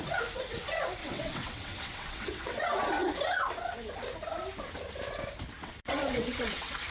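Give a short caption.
People talking, with a little kitchen clatter.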